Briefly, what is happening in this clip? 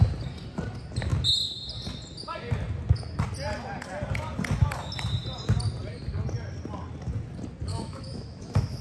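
Indoor basketball game: a ball being dribbled and bounced on a gym floor among running footsteps, with indistinct voices of players and onlookers. Short high squeaks come through a few times.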